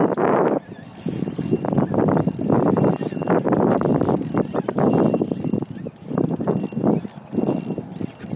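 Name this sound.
fishing reel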